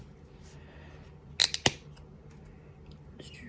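Plastic flip-top cap of a micellar cleansing water bottle snapped open: three sharp clicks in quick succession a little under two seconds in, amid faint handling of the bottle and cloth.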